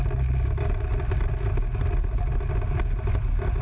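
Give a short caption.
ATV engine running steadily while riding along a dirt trail, heard from on board: a loud, constant drone heavy in the low end with no clear changes in pace.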